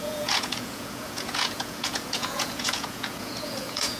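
Typing on a computer keyboard: irregular keystroke clicks, a few a second.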